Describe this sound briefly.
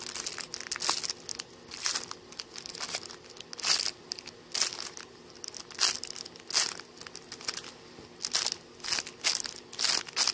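Clear plastic packaging crinkling in irregular bursts as hands handle and unwrap a foam cake squishy.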